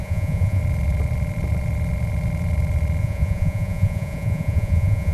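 Steady low rumble with a constant high electrical whine and hum, the background noise picked up by a sewer inspection camera rig's recording.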